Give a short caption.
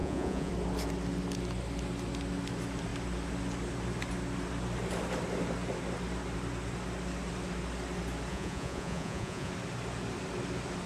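Chairlift running: a steady mechanical hum and rumble from the moving lift, with a few light clicks.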